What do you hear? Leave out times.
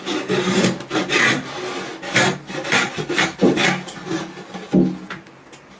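Wooden hand plane being pushed along a wooden board in repeated strokes, its blade shaving the wood with a rasping hiss and taking curled shavings.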